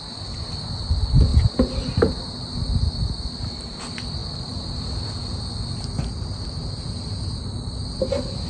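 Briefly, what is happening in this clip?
Wooden spoon stirring and scraping through creamy shrimp sauce in a metal pan, with scattered clinks of utensils against the pan and plate. A steady, high-pitched insect chorus goes on underneath.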